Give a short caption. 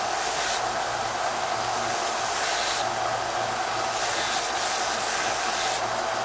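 Small benchtop belt sander running steadily while small glued-up wooden pieces are held against the belt to sand off their corners.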